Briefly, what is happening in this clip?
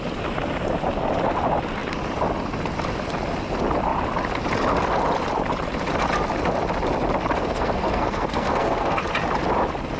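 Mountain bike riding down a dirt trail: wind rushing over the microphone, with tyres rolling over the ground and a steady run of clicks and knocks from the bike rattling over bumps.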